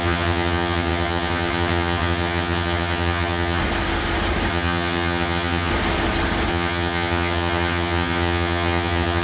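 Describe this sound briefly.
Truck-mounted water-well drilling rig running steadily.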